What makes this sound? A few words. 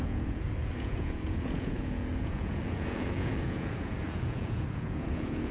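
motorcycle engine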